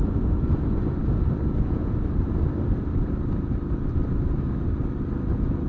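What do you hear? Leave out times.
Triumph Scrambler 900's parallel-twin engine running through an Arrow aftermarket exhaust, cruising at a steady speed with an even, unchanging note, heard from on the bike.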